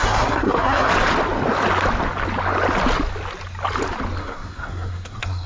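Water splashing and sloshing at the edge of a shallow river for about three and a half seconds, then quieter, with a sharp click about five seconds in.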